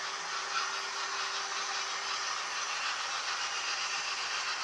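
OO gauge model train running on the layout's track: a steady, hissing rolling noise, with a faint motor hum over the first couple of seconds.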